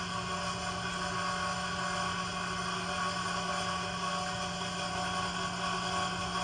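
Steady machine hum: a constant low drone with several fixed higher tones above it, unchanging throughout.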